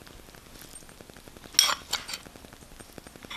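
Metal spoon clinking against a ceramic bowl while food is served: one sharp clink about one and a half seconds in, then a couple of lighter taps and a brief scrape near the end.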